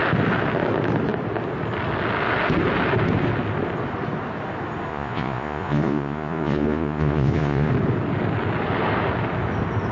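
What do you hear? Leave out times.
Aerial fireworks display: shells bursting one after another.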